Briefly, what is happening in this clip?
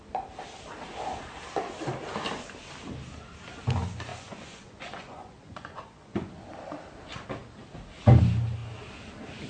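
Scattered knocks, taps and rustling of small plastic toys and a cardboard carton being handled and set down on a wooden floor.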